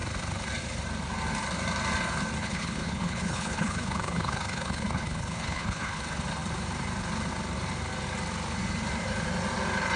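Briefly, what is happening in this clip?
Airbus AS365 Dauphin helicopter lifting off and climbing overhead: loud, steady rotor chop under the high whine of its twin turbine engines and Fenestron ducted tail fan.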